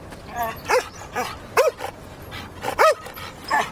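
A dog barking repeatedly, about six short barks at an uneven pace.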